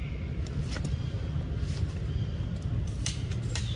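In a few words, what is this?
animal call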